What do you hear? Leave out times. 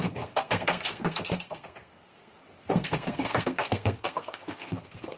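Loud open-mouth chewing.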